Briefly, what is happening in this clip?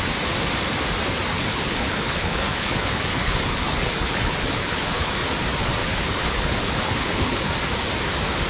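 Steady rush of a jungle waterfall pouring into a plunge pool.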